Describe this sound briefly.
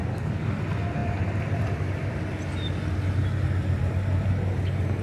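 Steady low rumble of car traffic on a busy town street, with no single event standing out.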